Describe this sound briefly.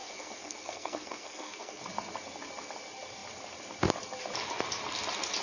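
Battered breadfruit slices deep-frying in hot oil, a steady crackling sizzle.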